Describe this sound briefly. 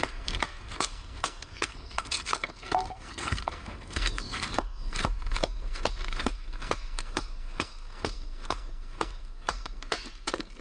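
A full-tang knife being batoned through a stick of firewood.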